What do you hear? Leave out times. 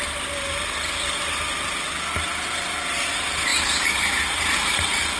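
Go-kart being driven hard around a track.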